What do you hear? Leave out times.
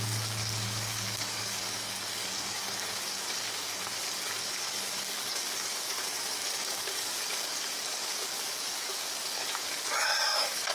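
Pot of water boiling on a small camp stove, a steady bubbling hiss.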